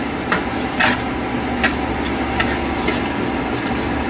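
A slotted spatula stirring a creamy sauce in a nonstick frying pan, with a few light clicks and scrapes against the pan, over a steady low hum.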